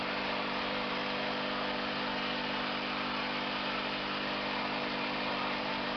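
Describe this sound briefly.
Aquarium internal power filter running: a steady electric motor hum over an even hiss of water moving through the tank.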